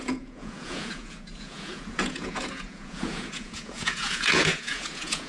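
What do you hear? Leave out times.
Kindling sticks and curls of bark being laid in the small steel firebox of a Cubic mini wood stove.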